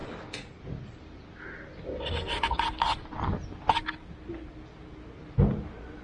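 Handling noise as a smartphone is fitted into a motorcycle handlebar phone mount: irregular clicks, scrapes and rubbing, busiest in the middle, then a single dull thump near the end.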